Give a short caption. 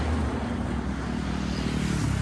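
Road traffic passing close by, heavy trucks among it: a steady low rumble of diesel engines and tyres on the road.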